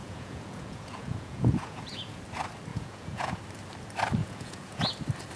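Hoofbeats of a ridden horse on dirt arena footing: irregular dull thuds about every half second to second, getting louder near the end as the horse comes closer.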